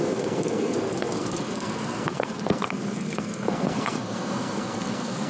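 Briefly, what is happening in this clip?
Steady rushing noise of car-wash tunnel machinery heard from inside a car.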